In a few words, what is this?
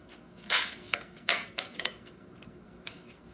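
plastic bumper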